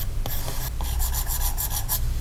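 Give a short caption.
Apple Pencil tip scratching across an iPad screen in quick back-and-forth shading strokes, coming in short runs of rapid strokes with brief pauses between them.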